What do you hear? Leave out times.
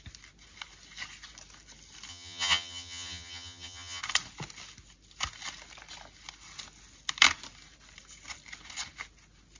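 Kitchen knife trimming an amaryllis bulb: the dry papery outer scales and dried root base crackle and tear in irregular short snaps and rustles.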